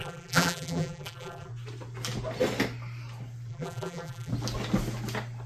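Computer fan-cable connectors and wires being handled and pushed together, giving scattered light plastic clicks and rustles over a steady low hum.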